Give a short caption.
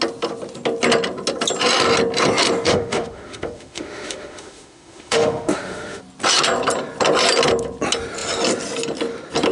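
Sawmill toe board mechanism being worked by hand: metal ratcheting and grinding in two bouts.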